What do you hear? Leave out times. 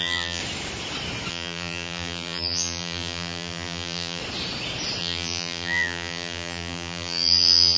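Several wild birds chirping and calling in rainforest, over a steady background of forest noise. The calls come in short, quick clusters of high chirps.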